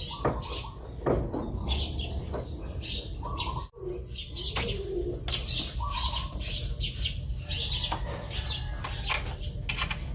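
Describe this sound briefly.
A few sharp metallic clicks as a small wrench works the bleeder screw on a clutch slave cylinder while the clutch hydraulics are bled.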